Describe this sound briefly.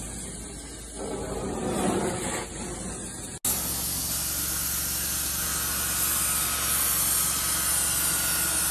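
Carpet cleaning machine at work.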